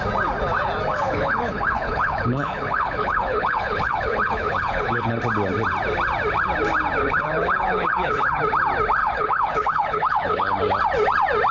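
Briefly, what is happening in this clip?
Police car siren sounding a fast, repeating yelp as the lead car of a motorcade approaches and passes.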